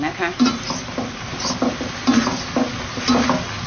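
Black slotted spatula scraping and stirring in a non-stick wok, in repeated strokes, while shrimp, green onions and roasted chili paste sizzle.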